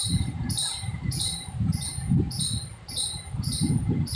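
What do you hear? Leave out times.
Marker pen writing on a whiteboard: irregular low rubs and knocks of the strokes against the board.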